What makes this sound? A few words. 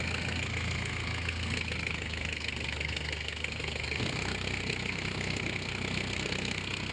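aircraft engine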